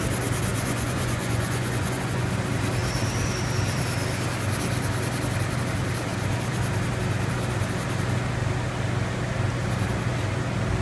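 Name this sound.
crayon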